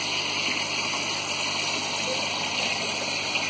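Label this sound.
aquarium filter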